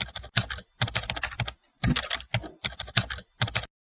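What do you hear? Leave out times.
Typing on a keyboard.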